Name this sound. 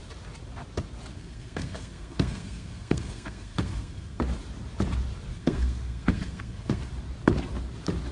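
footsteps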